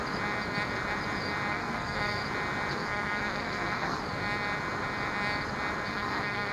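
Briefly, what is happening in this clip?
Onboard sound of a Bixler foam RC plane in flight: its electric motor and propeller running steadily with an even whine, over a constant rush of wind noise.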